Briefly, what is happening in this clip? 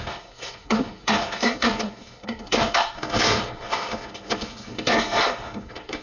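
Hand tools knocking and clattering against the housing of an emergency lighting unit as it is pried apart to free its battery.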